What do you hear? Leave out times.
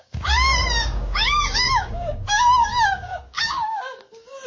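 Cat yowling and meowing over and over in short calls that each rise and fall.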